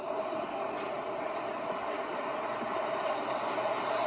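Steady rushing noise of ocean surf as waves break on a beach, growing slightly louder.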